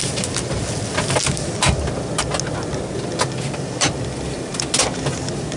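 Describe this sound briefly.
Handling noise of fittings inside a truck cab.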